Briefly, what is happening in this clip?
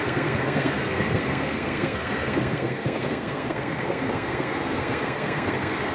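Heavy cargo-handling machinery running steadily.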